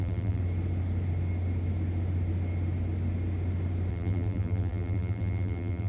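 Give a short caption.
Steady, unchanging low drone of an offshore oil and gas platform, with a faint high whine held at one pitch over it.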